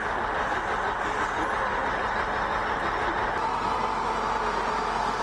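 Heavy truck engine running steadily, a loud even noise without breaks.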